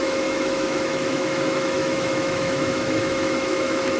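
Steady whirring hum of a running machine, with a constant mid-pitched whine and a fainter higher one over an even rushing noise. It drops out for an instant near the end.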